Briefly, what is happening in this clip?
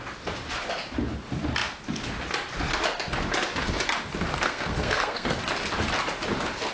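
Someone moving about a kitchen and handling things at the counter: footsteps, rustling and many small knocks and clatters.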